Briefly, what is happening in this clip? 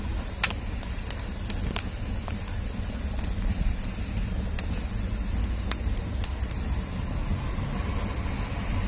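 Wood fire of split kindling and logs burning: scattered sharp crackles and pops over a low, steady rumble.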